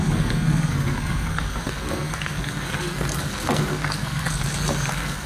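Sliced onions, whole garlic cloves and ginger sizzling in hot oil in a nonstick pan while being stirred with a silicone spatula, with scattered crackles over a low steady hum.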